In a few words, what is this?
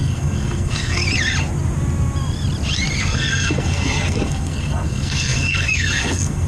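bird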